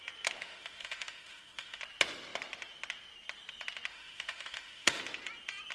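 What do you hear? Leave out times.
Aerial fireworks bursting: four bangs, with fast crackling between them.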